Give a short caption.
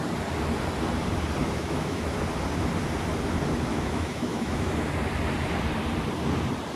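Waterfall plunging into its pool: a steady rush of falling water.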